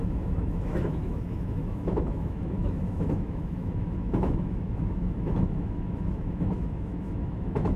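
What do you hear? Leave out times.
Running sound of a JR Kyushu 817-series electric motor car heard aboard: a steady rumble of wheels on rail.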